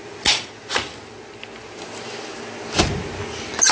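Aluminium side window of a 1996 Blue Bird school bus being worked by its red latch bar: short sharp metal clicks and knocks as the latch is lifted and the sash moved. There are two light clicks about half a second and a second in, a heavier knock about three seconds in, and another click just before the end.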